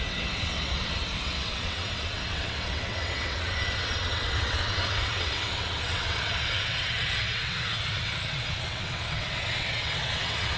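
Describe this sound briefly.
1988 Gulfstream IV's twin Rolls-Royce Tay turbofans running at taxi power as the jet taxis: a steady high jet whine over a rushing hiss.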